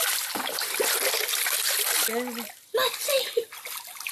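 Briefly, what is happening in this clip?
Water poured from a plastic bowl over a person's head, splashing down onto her body and into the shallow creek water, in several pours with short pauses between them.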